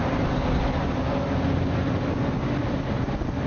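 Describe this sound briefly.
Several racing car engines running at low speed in a steady rumble as the cars creep forward onto the starting grid.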